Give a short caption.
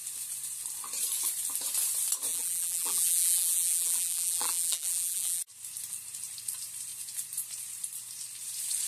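Chicken and chopped vegetables sizzling in a hot metal wok, with a metal spatula scraping and knocking as it stirs them.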